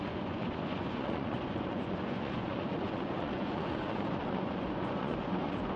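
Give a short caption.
Heavy rain falling on a car's roof and windscreen, heard from inside the moving car as a loud, steady hiss mixed with the car's engine and tyre noise on a wet road.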